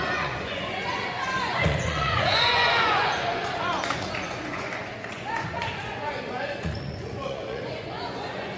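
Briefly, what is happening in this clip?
Spectators' voices and shouts in a gymnasium during a basketball game, with the thud of the ball being dribbled on the hardwood court.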